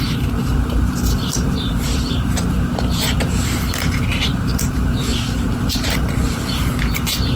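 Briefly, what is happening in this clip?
Oracle cards being handled and laid down on a table: faint soft swishes of card sliding on card, with scattered light clicks and taps throughout.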